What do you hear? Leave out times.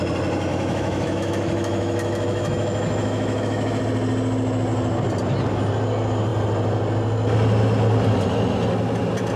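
Tatra 813 8x8 trial truck's diesel engine working hard as the truck climbs a steep sandy slope, its revs rising and falling.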